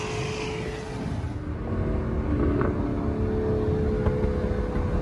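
Car engine and road noise from inside the cabin at highway speed. About two seconds in the hiss drops away and a steady engine drone takes over.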